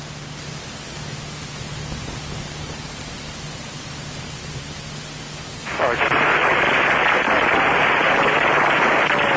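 Cessna 172's four-cylinder engine and propeller running steadily, a low drone under an even hiss of cabin noise. About two-thirds of the way in, a loud, hissy aircraft radio feed cuts in suddenly over the headset audio, carrying the airport's automated weather broadcast.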